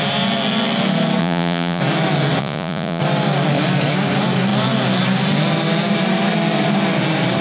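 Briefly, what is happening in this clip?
Several chainsaws running at full throttle together while cutting through a tree, their engine pitches wavering up and down as they load in the wood.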